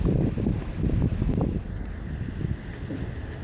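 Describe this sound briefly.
A steady low rumble of wind and road traffic on a body camera's microphone.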